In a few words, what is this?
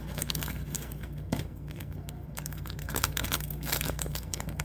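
foil wrapper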